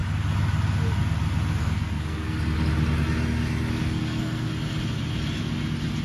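Farm tractor engine running steadily as the tractor pulls a hay implement across a mown field.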